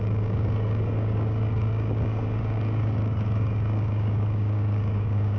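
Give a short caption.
Kawasaki KLR650's single-cylinder engine cruising with a steady drone.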